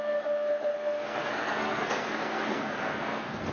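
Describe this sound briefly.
Barcelona Metro door-closing warning.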